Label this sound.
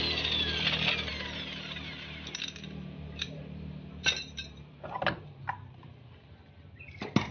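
impact wrench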